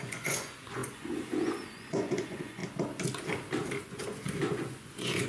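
Screwdriver driving the top screw back into the chrome lever handle of a two-handle bathroom faucet: faint, irregular small clicks as the screw is turned.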